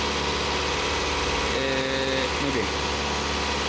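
Car engine idling steadily, heard close up at the open engine bay of a Mitsubishi Outlander.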